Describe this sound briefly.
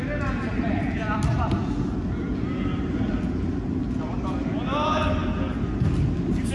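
Indoor soccer game: players shouting calls to each other while the ball is kicked now and then, with about half a dozen sharp thuds of foot on ball, over the steady hum of a large indoor hall.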